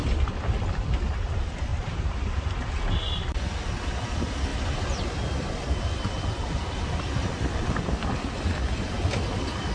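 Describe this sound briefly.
Steady low rumble of wind buffeting the microphone, with road noise from a moving vehicle.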